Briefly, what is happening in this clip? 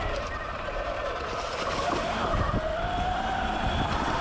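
Sur-Ron electric dirt bike's motor whining, its pitch rising and falling with the throttle, over a steady rushing noise.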